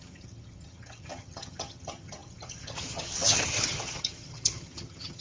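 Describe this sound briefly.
Light, scattered clicking and scuffling from Lhasa Apso puppies moving about and playing on a hardwood floor.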